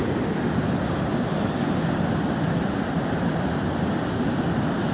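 Fast river water rushing over rapids, a steady, even rush.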